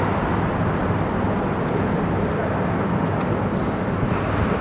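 Steady city street ambience: a continuous hum of distant traffic with no single event standing out.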